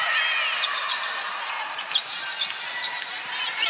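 A basketball bouncing on the hardwood court during play, with short high squeaks over the steady din of the arena.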